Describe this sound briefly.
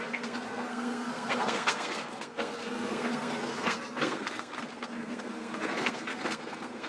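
Kobelco SK200 excavator's diesel engine running steadily under load while the steel bucket digs and scrapes through rock and dirt, with frequent knocks and clatters of stones.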